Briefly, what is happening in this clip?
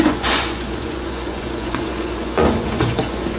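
Large stainless steel stockpot of water at a rolling boil, bubbling steadily. A few light clicks and knocks of metal are heard.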